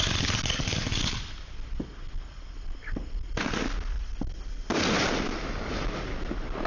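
A 118-shot consumer fireworks cake firing, with shots launching and bursting in rapid succession. Sharp bangs come between longer stretches of dense crackle.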